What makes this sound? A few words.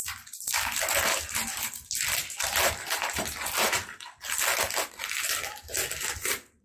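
foil sachet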